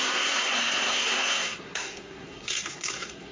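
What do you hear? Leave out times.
Electric hand mixer with whisk beaters beating eggs into creamed butter and sugar, switched on in three short runs, each starting with a rising whine as the motor spins up. A few light clicks fall in the gaps between runs.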